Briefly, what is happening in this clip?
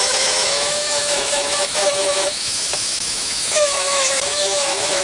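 Angle grinder with a sanding disc running on a wooden board: a steady motor whine that wavers slightly, over the rushing hiss of the abrasive on the wood. The sound breaks off briefly a few times.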